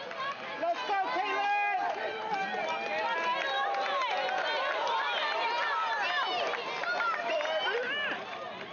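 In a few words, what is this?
crowd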